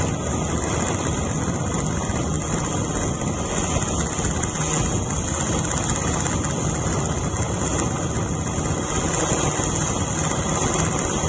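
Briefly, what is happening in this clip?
Drone's motors and propellers running steadily in flight, recorded close up by a camera mounted on the drone itself. The sound is a constant high hiss over a low hum, with no change in pitch or loudness.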